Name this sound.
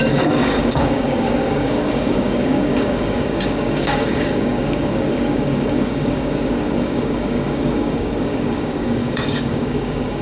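spoon and pot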